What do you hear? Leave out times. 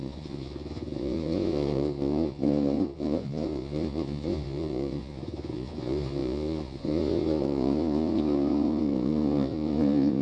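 Enduro motorcycle engine running hard and revving up and down as it rides over a rocky riverbed, heard from on board, with frequent clattering knocks as the wheels hit stones.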